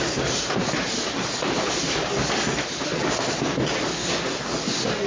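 Many pairs of full-contact karate students striking each other at once: a dense, irregular clatter of punches and kicks landing, mixed with feet moving on the mats.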